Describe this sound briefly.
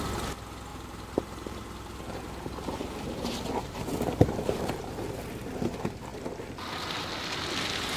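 A Subaru Outback on a dirt forest road.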